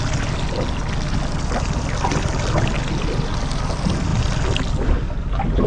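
Outboard motor idling with a steady low hum, while water laps and trickles against the boat's hull.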